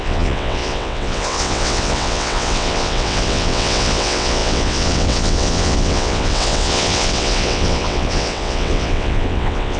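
Small sea waves washing and splashing against the rocks of a jetty, swelling to the loudest splash about halfway through, with wind buffeting the microphone.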